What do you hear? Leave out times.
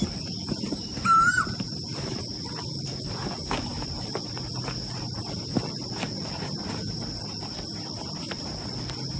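Steady, high-pitched drone of an insect chorus.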